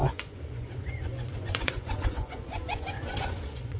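Domestic pigeons cooing faintly while pecking at food on a concrete rooftop, with scattered light taps from their beaks.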